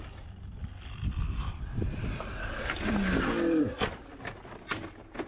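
Electric motor of an RC scale crawler truck whining as it revs up and down while the truck slips on a sandy slope, with wind rumbling on the microphone and a few sharp clicks and knocks near the end.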